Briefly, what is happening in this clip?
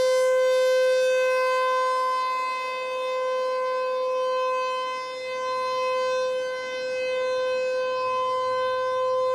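ASC T-128 rotating outdoor warning siren sounding a steady single-pitch tone for a test.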